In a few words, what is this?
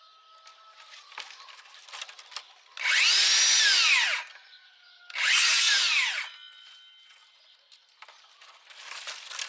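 circular saw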